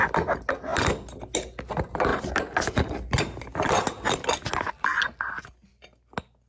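Rapid clicks, clinks and knocks of small hard objects being handled close to the microphone, going quiet briefly near the end.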